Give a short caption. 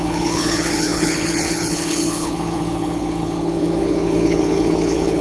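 Pen-style fossil-preparation scribe buzzing steadily as its tip chips chalk matrix away from an ammonite shell.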